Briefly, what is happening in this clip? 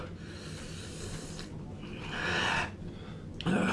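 A man breathing hard through his mouth in a few loud, sharp, rasping breaths, reacting to the burn of a superhot chili chocolate.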